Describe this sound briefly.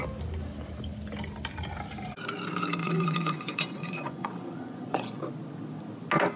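Alum powder being measured and tipped into a ceramic mug of water.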